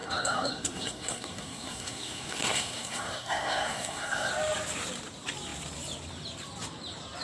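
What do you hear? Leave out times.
Small birds caught on bird-lime sticks fluttering their wings in short rustling bouts.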